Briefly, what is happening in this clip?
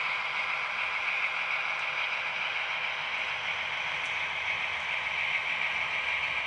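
Brawa model of the DB class 213 (V100) diesel locomotive running on a model railway, its sound decoder playing the diesel engine sound through the model's small loudspeaker together with the running noise of the model.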